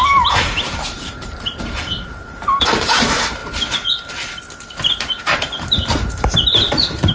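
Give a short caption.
Baby chicks peeping.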